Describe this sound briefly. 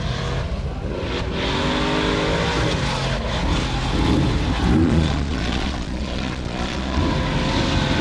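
Formula Offroad buggy's engine running at high revs, the revs rising and falling as it climbs a steep gravel hill, with gravel and stones spraying from its tyres.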